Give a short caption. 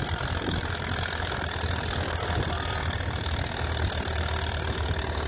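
Farm tractor engines idling.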